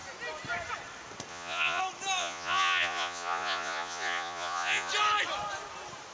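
Football players shouting to each other across the pitch during play: a few short, loud, high-pitched calls, the loudest about three seconds in, over faint outdoor background noise.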